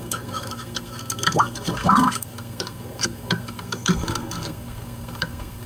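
Light clicks and taps of a metal lighter case and alligator clip against a glass jar as the case is lowered into and moved about in copper plating solution, with two short rising squeaks about one and a half and two seconds in, over a faint steady hum.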